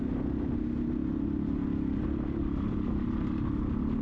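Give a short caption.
Dirt bike engine running while riding a rough dirt track, its pitch rising and falling with the throttle.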